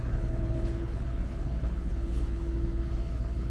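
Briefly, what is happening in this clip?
City street traffic: a steady low engine hum with a continuous drone.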